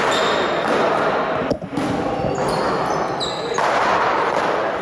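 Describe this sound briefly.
One-wall paddleball rally: a series of sharp, irregularly spaced hits of the ball off paddles and the wall, echoing in a large hall.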